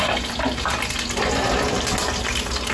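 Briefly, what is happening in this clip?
Chuck roast sizzling as it sears in hot oil in a skillet, the sizzle slowly fading. A few sharp clicks and knocks of tongs against the pans come through it.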